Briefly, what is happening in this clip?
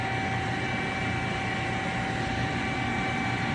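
Steady hum of a powered-up CNC vertical machining center standing by, with a thin steady whine over it.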